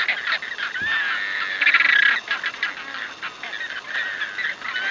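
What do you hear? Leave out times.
A flock of flamingos calling: a continuous din of many overlapping honking calls, with single clearer calls standing out here and there.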